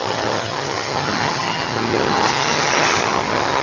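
A motor vehicle passing unseen, its noise swelling to a peak about three seconds in and then easing off, over wind noise.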